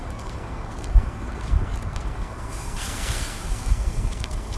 University of Colorado Boulder, Regent Drive, Boulder, CO, USA - Walk along the campus
4 February 2013, 14:35